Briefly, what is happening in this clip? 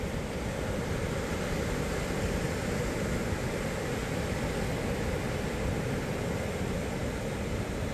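Surf breaking and washing up a sandy beach: a steady rushing noise with a heavy low rumble and no distinct single crashes.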